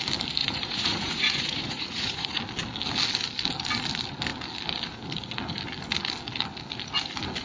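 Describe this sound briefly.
Cod puddings sizzling and crackling as they fry in a cast-iron pan on a gas camp stove, a steady dense crackle of tiny pops.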